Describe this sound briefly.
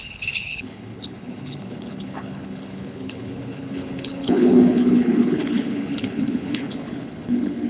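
Thin steel rods and small wire stirrups clinking and tapping as a miniature rebar cage is assembled.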